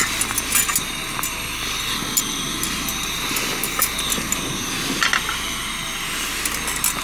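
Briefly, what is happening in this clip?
Portable gas canister stove burner hissing steadily under a tawa, with sharp metal clinks and taps of tongs and a knife against the pan as rotis are turned.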